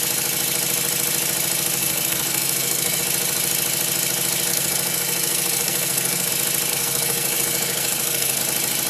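Stuart Turner triple expansion model engine running steadily on its high-pressure cylinder alone: a fast, even exhaust beat with a strong hiss and the clatter of the valve gear. It fades in at the start.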